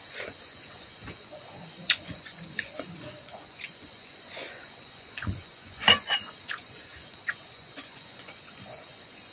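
Crickets trilling steadily at a high pitch, with scattered soft clicks and smacks of someone eating rice by hand from a steel bowl; the loudest clicks come a little past the middle.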